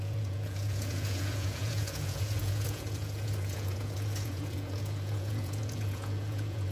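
Hot water splashing and pouring from a steel pot through a wire-mesh skimmer into a plastic bowl as par-boiled potato sticks are drained, over a steady low hum.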